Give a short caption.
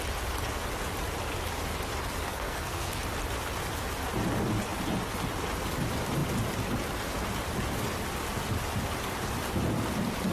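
Steady rain.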